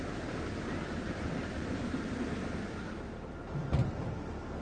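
Steady outdoor seafront noise: surf rushing and a light wash of wind and distant traffic. After about three seconds it changes to quieter street ambience, with a single sharp thump near four seconds.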